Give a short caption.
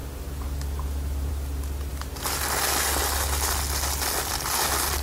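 Soft crinkling and rustling handling noise as makeup blending sponges are pressed into a clear plastic organiser tray.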